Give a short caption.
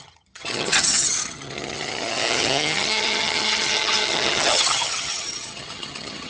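Chainsaw running and revving.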